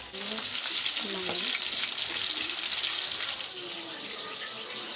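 Vegetable fritters sizzling and crackling in hot oil in a frying pan, a steady hiss with scattered pops that drops away about two-thirds of the way through.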